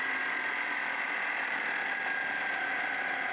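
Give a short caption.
Onboard sound of a T-Rex 800 radio-controlled helicopter landing and its rotor and drive spooling down.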